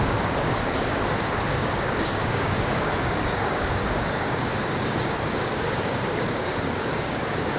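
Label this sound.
starling flock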